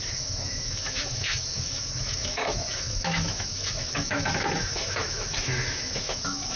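Steady high-pitched drone of insects, crickets or similar, with scattered short knocks and clatters of a cooking pot, a plastic basin and firewood being handled at a wood-fired clay hearth.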